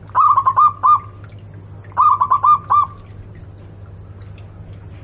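A local zebra dove (perkutut) cooing with a big voice: two quick phrases of four to five ringing staccato coos each, the second phrase about two seconds in.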